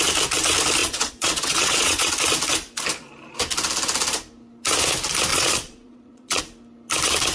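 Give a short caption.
1980 IBM Selectric III electric typewriter typing in fast runs, its golf-ball type element striking the cardstock keystroke after keystroke.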